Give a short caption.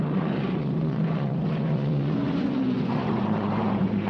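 Piston aircraft engines droning steadily and loudly.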